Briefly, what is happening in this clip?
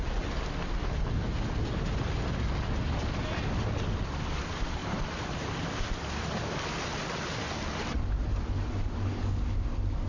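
Wind buffeting the microphone over rushing water and spray from a yacht sailing at speed through a chop.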